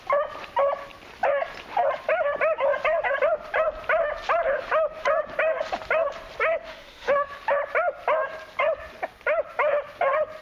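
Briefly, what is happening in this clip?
Beagles baying while trailing: a rapid, almost unbroken run of short, high barks that overlap.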